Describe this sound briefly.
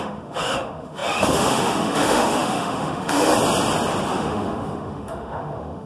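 Cordless drill boring a hole through a sheet-metal panel.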